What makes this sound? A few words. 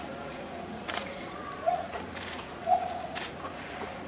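bird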